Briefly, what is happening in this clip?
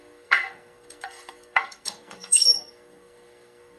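Workshop handling sounds at a wooden bench vise.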